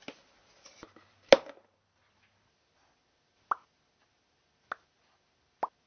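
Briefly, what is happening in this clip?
Mouth-made popping sounds dubbed over bubbles being popped in silicone mold rubber.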